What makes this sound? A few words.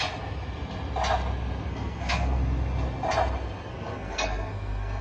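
model train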